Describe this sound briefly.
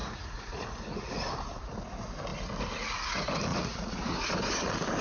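Radio-controlled car driving on a dirt track.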